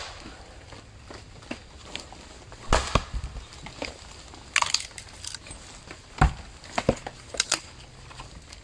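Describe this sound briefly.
Hatchet blows splitting a small log on a wooden chopping block.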